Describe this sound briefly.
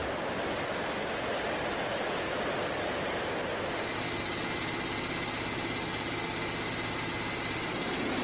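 Steady drone of aircraft engines and propellers in flight, mixed with rushing wind.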